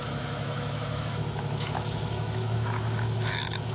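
Off-road vehicle's engine idling with a steady low rumble, with a few short higher sounds about two and three and a half seconds in.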